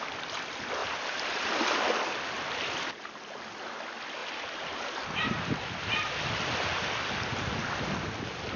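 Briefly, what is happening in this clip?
Small waves washing onto a sandy beach, with wind buffeting the microphone in a low rumble during some stretches.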